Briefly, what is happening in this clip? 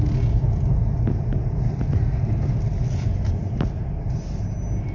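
Steady low rumble of a car's engine and road noise heard from inside the cabin while driving, with a few faint clicks.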